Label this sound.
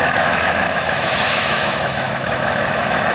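truck engine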